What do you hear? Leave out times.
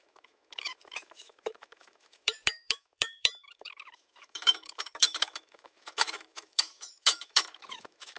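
Cut pieces of thick scrap steel clanking as they are thrown into a trailer: irregular sharp metallic knocks and clatters, in clusters with short gaps between them.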